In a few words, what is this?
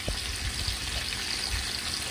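frying fish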